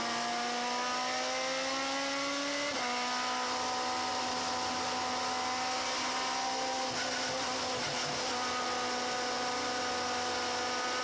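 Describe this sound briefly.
Onboard sound of a 2-litre sports sedan race car's engine at racing speed.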